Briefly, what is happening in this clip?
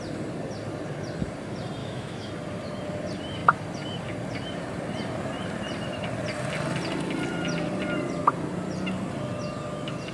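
Diesel locomotive approaching slowly.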